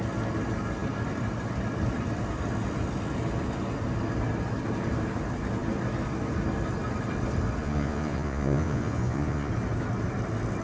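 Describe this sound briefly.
Crane machinery running steadily while lifting a heavy boat, a low engine hum over a wash of mechanical noise.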